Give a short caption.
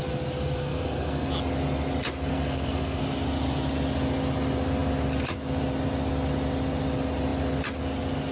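Refrigeration condensing units for a walk-in freezer running with a steady hum, with a few sharp clicks scattered through.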